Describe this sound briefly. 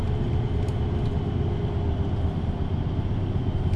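VDL Citea LLE 120 low-entry city bus idling at a standstill, its engine running with a steady low rumble and a faint high whine. A few short clicks come through.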